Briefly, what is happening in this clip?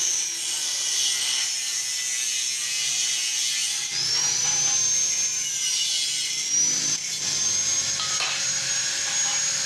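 Handheld angle grinder with a cut-off disc cutting hollow square steel tube.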